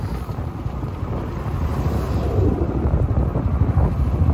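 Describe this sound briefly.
Motorcycle engine running, heard from the rider's seat, with wind buffeting the microphone.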